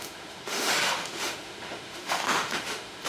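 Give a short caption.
Footsteps crunching and rustling through scattered paper and broken debris on a floor: several uneven steps.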